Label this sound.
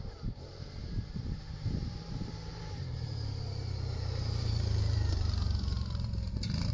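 ATV engine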